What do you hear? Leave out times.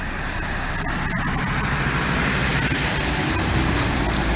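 A bus driving past.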